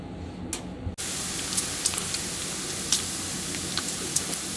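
Bacon frying in a Finex 12-inch cast iron skillet: a steady sizzle with scattered sharp pops and crackles of spitting fat, starting abruptly about a second in after quiet room tone and a single light click.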